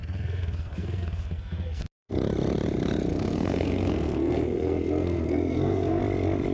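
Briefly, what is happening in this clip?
Dirt bike engine running hard under load as the bike climbs a rough trail, with clatter and scraping from the bike.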